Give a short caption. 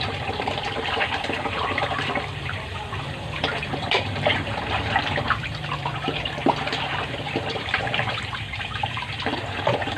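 Tap water running into an aluminium basin while hands rub and rinse raw duck pieces, with a few sharp clicks against the basin.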